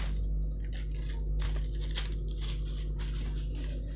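A large sheet of metallic foil paper crinkling and crackling as hands unfold and smooth it, in a run of irregular crackles with a sharper one about two seconds in.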